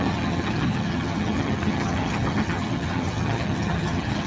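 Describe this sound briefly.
Beef mince kebab patties frying in a pan of hot oil, a steady sizzle, while beaten egg is trickled by hand into the oil to form a lacy net. A low steady hum sits underneath.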